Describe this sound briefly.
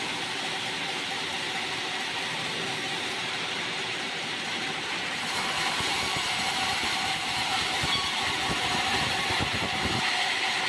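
Sawmill band saw running and ripping merbau hardwood planks: a steady whine with a hiss of the blade in the wood.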